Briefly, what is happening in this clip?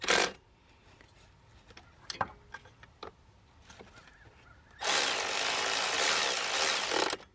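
Power driver spinning in the throttle body's Torx bolts in bursts.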